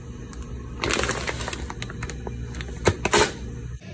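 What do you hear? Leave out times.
Crinkling, tearing and clicking of plastic food packaging and tableware being handled at a table, dense for a stretch.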